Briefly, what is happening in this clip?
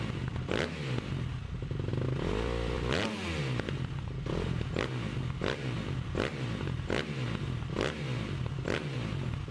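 End-card sound track: an engine-like low drone.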